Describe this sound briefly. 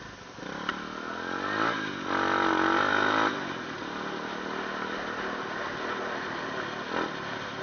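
Motorcycle engine revving up and down again and again, with scattered knocks and clatter.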